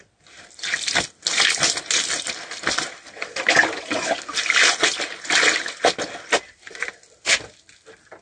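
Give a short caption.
Wet clothes being scrubbed and rubbed by hand, in repeated bouts of scrubbing noise with brief pauses and a few sharp knocks.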